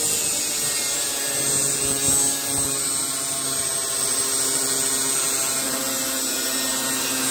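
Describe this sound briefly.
Electric angle grinder cutting a steel sheet along a straightedge: a steady motor whine with a loud hiss from the disc in the metal.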